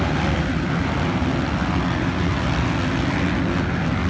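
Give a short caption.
Several motocross bikes racing around a dirt track, their engines revving up and down in one continuous mix.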